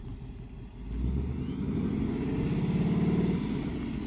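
Ford Mustang GT's 5.0-litre V8 engine and exhaust revved from idle about half a second in. The revs are held up for about two seconds, then drop back toward idle near the end.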